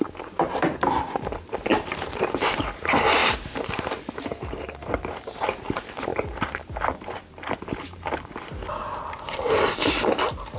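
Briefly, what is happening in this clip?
A man eating close to the microphone: crunchy bites and chewing of sauced fried chicken and battered fried pork.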